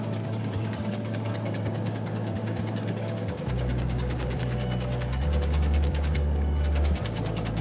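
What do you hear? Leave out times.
Motorized cassava slicing machine running, its spinning blade disc making a rapid, even clatter as it cuts thin slices of cassava.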